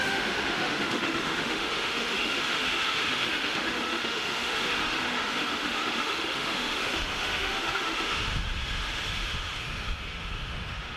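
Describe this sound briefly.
Freight train of open goods wagons rolling past behind an electric locomotive.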